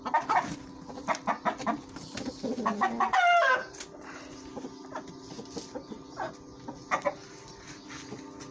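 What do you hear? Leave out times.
A flock of buff bantam chickens clucking and cackling in quick short calls.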